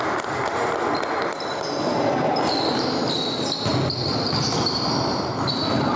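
Basketball game play: a ball bouncing repeatedly on a hard court, with short high squeaks and a constant background haze.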